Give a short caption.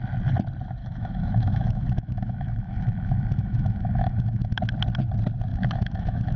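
Mountain bike rolling fast along a dirt trail, heard through a handlebar-mounted action camera: a steady low rumble of tyre noise, wind and camera shake.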